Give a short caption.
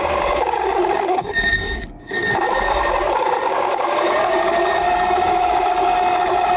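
Electric thrusters of a VideoRay Pro4 ROV running with a whine whose pitch rises and falls as the thrusters speed up and slow down.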